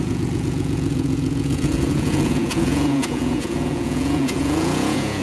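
Turbocharged Mitsubishi FTO V6 running, steady at first, then revved up and down several times from about one and a half seconds in, with a few sharp cracks among the revs.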